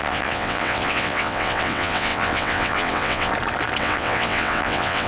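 Mackerel and aged-kimchi braise bubbling steadily in its red sauce: a dense, even crackle of small popping bubbles.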